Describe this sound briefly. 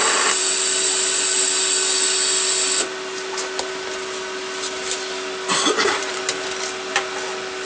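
Welding on a steel exhaust baffle.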